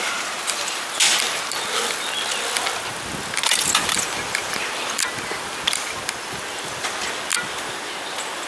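Mountain bike rolling over an asphalt pump track: scattered sharp clicks and knocks from the chain and frame rattling as it rides the rollers and lands small jumps, over a faint steady hiss.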